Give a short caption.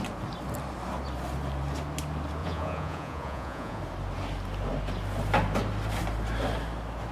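Two brown bears play-wrestling on a wooden deck.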